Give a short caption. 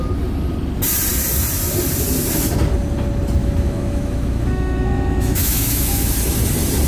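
City bus cabin noise: a steady low engine and road rumble with a faint wavering whine from the drivetrain.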